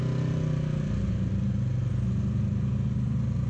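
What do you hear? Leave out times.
Off-road vehicle engine running close by, its pitch rising and falling as it is revved to crawl over rock.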